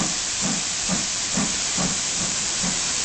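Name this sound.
steam locomotive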